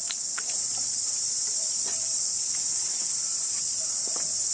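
A steady high-pitched insect chorus. Under it there are only a few faint ticks and a low hum from a Leach-style treadle potter's wheel being treadled; it was built without a chain drive so that it runs almost silently.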